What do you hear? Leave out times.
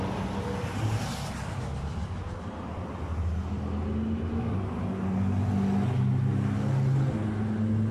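A line of rally cars and other vehicles driving past one after another, engines running loud, their pitch rising as they accelerate and dropping at gear changes, with the noise swelling as each one passes.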